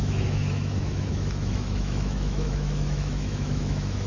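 Steady low hum with a layer of hiss, the background noise of an old sermon recording, unchanged from start to finish.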